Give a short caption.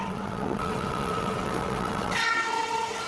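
Sawmill edger running with a steady machine whine as old two-inch boards are fed through its saws.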